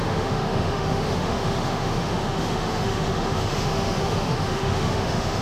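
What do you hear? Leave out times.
Hurricane winds and rain beating on a stopped vehicle, a steady rushing noise.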